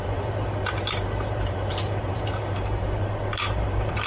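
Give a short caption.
A handful of light, sharp clicks and taps from hands handling small tools and parts on an opened iPad, over a steady low hum.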